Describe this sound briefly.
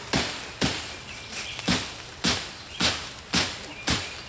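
United Cutlery Black Ronin stainless-steel tomahawk hacking small branches off a tree.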